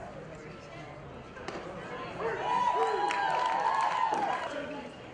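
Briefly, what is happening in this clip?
Spectators talking and calling out.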